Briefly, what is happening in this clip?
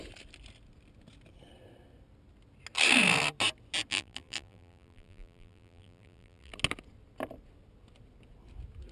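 Handling noise: scattered rustles, scrapes and light knocks.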